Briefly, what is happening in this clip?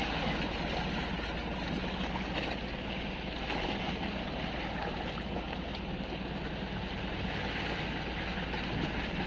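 Steady wind and sea noise on a small fishing boat out on the open ocean.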